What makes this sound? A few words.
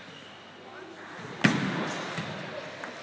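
table tennis ball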